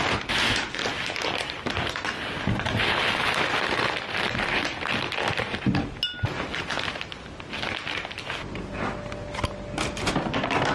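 Paper and plastic wrapping rustling and crinkling as a bouquet and wrapped items are handled and packed into a paper bag, with many small sharp crackles and knocks.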